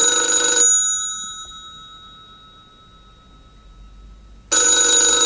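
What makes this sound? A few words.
telephone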